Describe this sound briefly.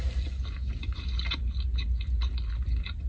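Close-up chewing of a bite of a fried meat belyash: soft wet smacks and small clicks of the mouth working on the dough and filling, over a steady low rumble.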